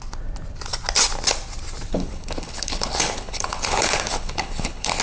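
Thin translucent wrapping of a small card package crinkling and tearing as it is unwrapped by hand, in short irregular crackles and rustles.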